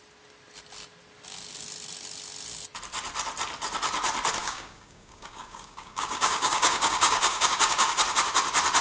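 Beetroot being grated on a metal box grater: quick rasping strokes, about five a second, with a short pause partway through.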